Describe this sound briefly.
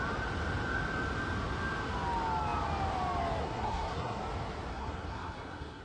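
Several sirens wailing, their pitches gliding and overlapping, over a steady low rumble like city traffic.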